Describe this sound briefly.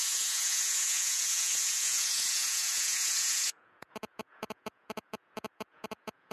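Chicken pieces deep-frying in hot oil, with a loud, steady sizzle.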